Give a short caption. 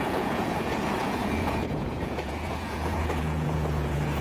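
Express train of LHB coaches hauled by an ALCO WDM-3A diesel locomotive passing close at speed: a loud steady rush of coach and wheel noise, with wheels clattering over the rail joints.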